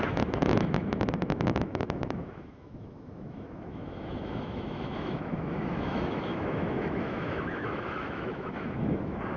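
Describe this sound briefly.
Wind rushing over the camera microphone in flight under a tandem paraglider.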